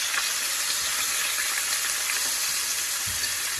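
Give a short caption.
A whole scored fish sizzling as it fries in hot oil in a wok.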